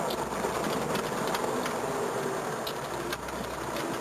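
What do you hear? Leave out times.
Toyota BJ40 Land Cruiser's diesel engine heard from inside the cab while driving. The engine revs up through the gears.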